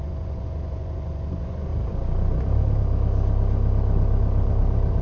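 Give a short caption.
Jaguar XE's 2.0-litre four-cylinder turbodiesel heard from inside the cabin. It idles steadily.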